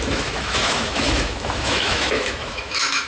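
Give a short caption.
Small metal pot with a wire handle clinking and knocking as it is handled.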